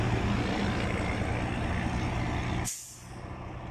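Tractor-trailer engine running under a steady rushing noise. About three seconds in, a short sharp hiss, after which the sound drops much quieter while the low engine hum carries on.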